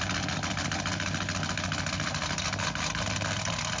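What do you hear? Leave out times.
Straight-piped 2013 Camaro SS's LS3 V8, fitted with a Texas Speed stage 4 cam, idling just after a cold start.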